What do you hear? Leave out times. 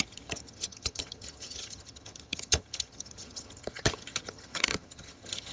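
Plastic shrink-wrap on a DVD case being picked at, torn and peeled off by hand.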